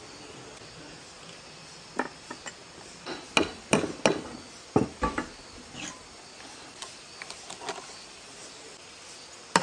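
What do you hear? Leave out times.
Irregular metal clanks and clinks of hand tools on a rusty engine casing as it is taken apart, with wrenches and a long bar working at its bolts.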